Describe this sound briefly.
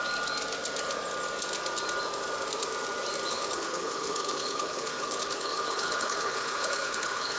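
LGB G-scale model class 220 diesel locomotive running with a short train on garden railway track.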